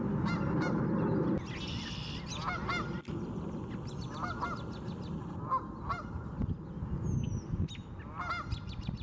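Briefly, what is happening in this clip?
Canada geese honking.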